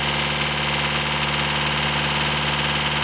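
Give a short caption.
Farm tractor's diesel engine idling steadily, with a few light sharp clicks.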